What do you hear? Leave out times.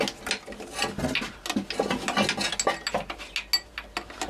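Irregular metallic clicking and clinking of hand tools and a nut being worked off a starter motor cable terminal, the clicks coming in clusters.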